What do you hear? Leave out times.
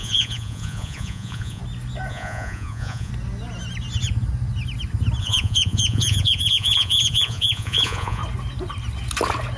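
Muscovy ducklings peeping: runs of short, high-pitched peeps repeated rapidly, with a few brief pauses.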